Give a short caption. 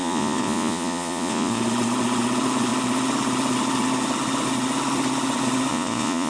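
One-third-scale model Ford 8BA-style flathead V8 engine running at a steady idle.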